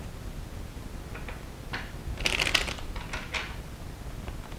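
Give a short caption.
Tarot cards being handled and shuffled: scattered single card clicks.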